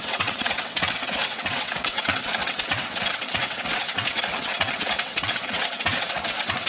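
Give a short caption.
Vintage single-cylinder stationary engine running steadily with an even, rapid beat.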